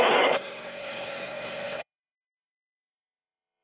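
Helicopter cabin noise: about half a second of loud hiss on the crew intercom, then steadier, quieter engine and rotor noise with a steady high whine, cut off abruptly to silence about two seconds in.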